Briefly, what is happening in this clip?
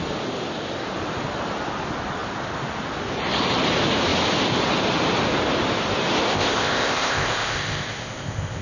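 Atlantic Ocean waves breaking and rushing in.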